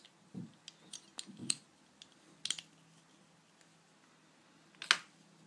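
Plastic Rubik's cube pieces clicking and clacking as they are handled and fitted back into a partly reassembled 3x3x3 cube, with a sharper, louder click about four and a half seconds in.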